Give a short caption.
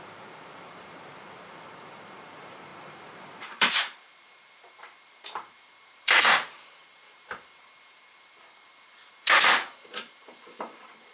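Bostitch pneumatic nailer firing nails into a thin wooden box back.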